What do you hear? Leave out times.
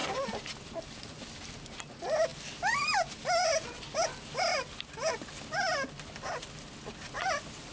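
Magyar Vizsla puppies whining.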